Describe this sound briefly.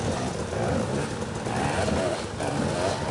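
Two-stroke enduro dirt bike climbing a steep rocky hill, its engine revving up and down again and again as the rider works the throttle for grip.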